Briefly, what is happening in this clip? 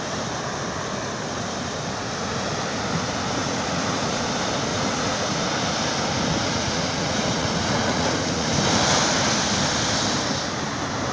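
Heavy sea surf breaking over rocks.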